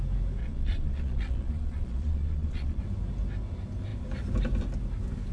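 Car's engine and tyre rumble heard from inside the cabin, a steady low drone, with a few short breathy hisses over it.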